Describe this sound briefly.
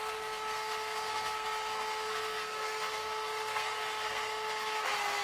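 Yonezawa battery-operated tin space robot car toy switched on.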